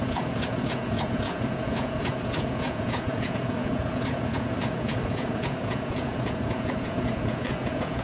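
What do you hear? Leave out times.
Kitchen knife chopping green onions on a thick round wooden chopping block.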